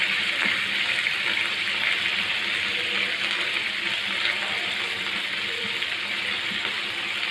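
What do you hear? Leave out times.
Beef mince kababs sizzling in oil in a frying pan, a steady hiss, with a few light taps of the fork as they are turned. The yogurt's liquid has nearly cooked off, and the kababs are frying in the fat they have released.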